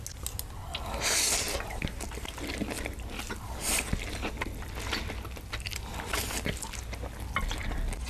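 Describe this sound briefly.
Close-miked eating sounds: wet chewing, lip smacks and slurping of stir-fried noodles eaten with chopsticks.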